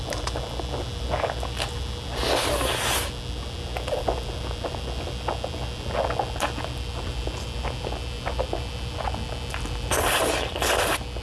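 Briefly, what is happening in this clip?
Close-up slurping of Chapaguri instant noodles, three long noisy pulls.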